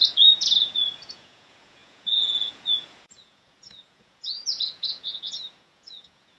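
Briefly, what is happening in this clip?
Male blue-and-white flycatcher singing: three short phrases of clear, high whistled notes and quick slurs. The first phrase is the loudest, and a few faint single notes follow the third.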